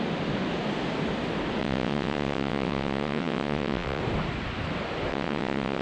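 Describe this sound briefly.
Ocean surf washing steadily onto a beach, with wind buffeting the microphone.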